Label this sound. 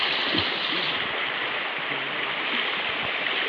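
stream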